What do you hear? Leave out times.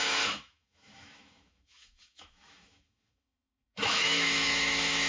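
Ryobi cordless jigsaw cutting through a white board.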